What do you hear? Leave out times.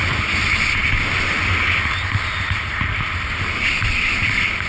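Skis sliding over snow, a swishing hiss that swells and fades with each turn, mixed with wind on the microphone and scattered small clicks and knocks.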